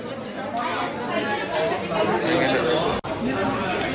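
People talking: indistinct speech and chatter, broken by a very short gap about three seconds in.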